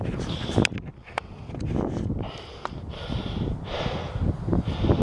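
A man doing burpees on grass: uneven thuds and scuffs as his hands and feet drop to and land on the turf, with a few sharp clicks.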